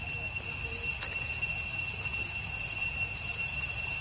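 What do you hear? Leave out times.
Insects droning in one steady high pitch, unbroken, over a low rumble.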